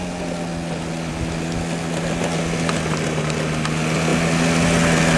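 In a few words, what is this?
ATV engine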